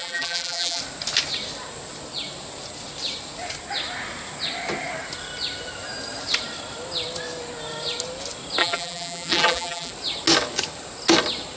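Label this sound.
bamboo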